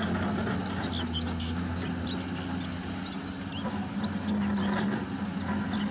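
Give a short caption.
Heavy diesel engine of a Caterpillar tracked excavator running steadily as it digs.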